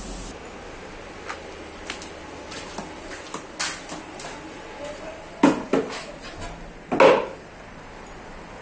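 Workshop handling sounds: scattered clicks and knocks of wood and hand tools moved about on a workbench, with two sharper knocks about six seconds in and the loudest knock just after seven seconds.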